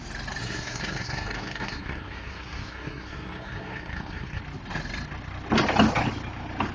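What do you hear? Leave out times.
Case 480C backhoe's engine running steadily while it works. A few sharp knocks stand out over it.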